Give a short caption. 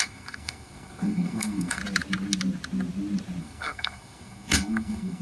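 Snap Circuits pieces being snapped into place: sharp metal snap clicks as parts and a jumper wire are pressed onto the plastic base.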